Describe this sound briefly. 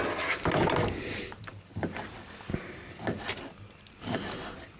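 Utensils and dishes handled while food is served: a spatula scraping and tapping on a cutting board and paper plates.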